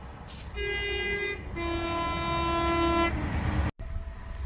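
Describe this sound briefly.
Train two-tone horn.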